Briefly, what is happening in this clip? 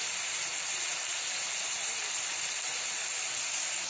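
Chopped onion and tomato sizzling steadily in hot oil in a kadai.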